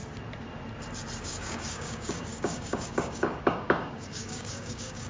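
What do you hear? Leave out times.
Toothbrush scrubbing a rusty motorcycle chain.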